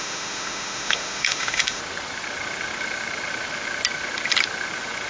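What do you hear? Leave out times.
A few short, sharp clicks and taps in three small clusters over a faint steady background hiss.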